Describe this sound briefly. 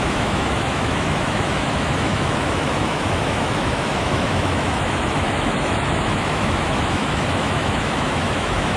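Water pouring over a small dam and waterfall: a steady, even rushing that holds at one level throughout.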